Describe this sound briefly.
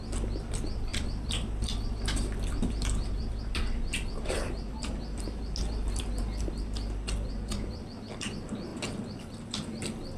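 Close-up eating sounds: a person chewing crisp papad and khichdi, with many sharp crunchy clicks and wet mouth sounds scattered throughout.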